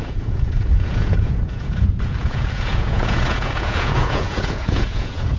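Wind buffeting the microphone of a helmet-mounted action camera while skiing, a loud, unsteady low rumble, with the hiss and scrape of skis on snow.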